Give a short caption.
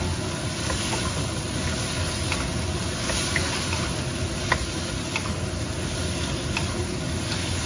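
Cucumber slices and fish cake sizzling in a hot wok while a wooden spatula stirs and turns them, with frequent light ticks and scrapes of the spatula against the pan.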